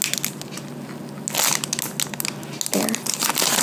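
Clear plastic bag around a squishy foam donut crinkling as fingers squeeze it. It comes in irregular bursts of sharp crackles, the loudest about one and a half seconds in.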